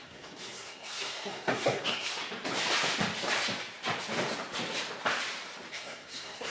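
Two people sparring in boxing gloves: shuffling footsteps on a hard floor and scattered glove hits.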